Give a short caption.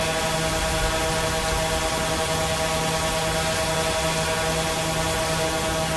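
Quadcopter drone in flight.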